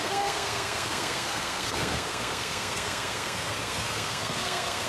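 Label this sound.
crowd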